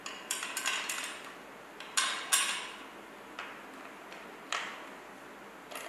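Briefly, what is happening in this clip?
Small metal parts, screws and an Allen wrench, clinking and tapping against a metal support bracket as the screws are fitted.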